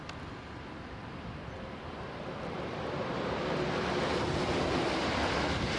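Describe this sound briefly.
Electric commuter train running past the platform.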